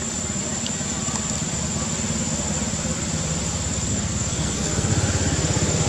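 Low, steady rumble of a small engine running, growing louder about five seconds in, with a thin steady high whine above it.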